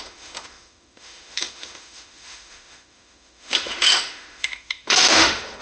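Hands working on a Honda GXC160 mower engine: a few light metal clicks and scrapes, then a louder sharp clunk with a short ring-out a little after five seconds in.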